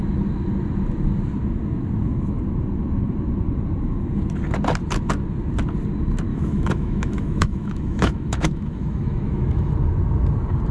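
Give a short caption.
Steady low rumble of airflow inside a parked Boeing 737 MAX cabin, its air conditioning running with the cabin lights and seat-back screens powered.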